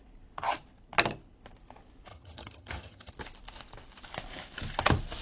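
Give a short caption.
Foil trading-card pack wrappers being torn open and crinkled, in a few short rips and rustles.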